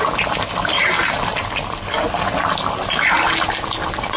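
Chicken curry gravy bubbling at a simmer in a metal wok, with a spatula stirring through it and scattered short clicks and scrapes against the pan.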